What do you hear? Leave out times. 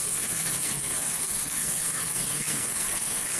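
Plastic-gloved hand mixing raw minced chicken and chopped cabbage filling in a bowl.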